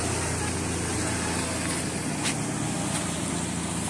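Toyota Land Cruiser Prado engine idling steadily after a cold morning start, an even low hum, with a single brief click a little before two and a half seconds in.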